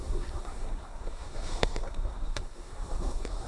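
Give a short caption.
Steady wind rumble on the microphone over small waves lapping against a fishing boat, with a few sharp clicks as gear in the boat is handled.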